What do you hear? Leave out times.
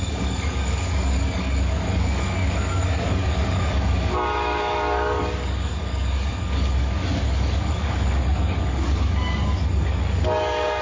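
Freight train of three diesel locomotives and covered hoppers passing close by, its engines running with a deep steady rumble under the wheel noise. The lead locomotive's multi-note air horn sounds four separate blasts.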